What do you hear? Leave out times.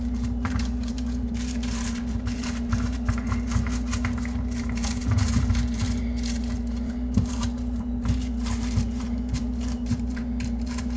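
A spoon pressing and spreading soft mashed-potato dough in a parchment-lined pan: irregular light taps and scrapes, with the parchment paper crinkling. A steady low hum runs underneath.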